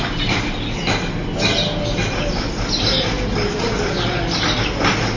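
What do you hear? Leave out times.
Birds chirping outdoors, many short calls in quick succession over a steady low background hum.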